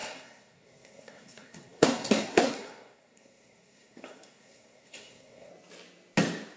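Sharp knocks and thumps of toys and objects struck and set down on a tabletop: a cluster of loud knocks about one and a half seconds in and another single loud knock near the end.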